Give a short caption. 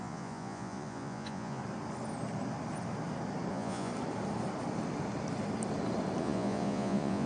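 Steady low outdoor background rumble that slowly grows louder, with a couple of faint clicks.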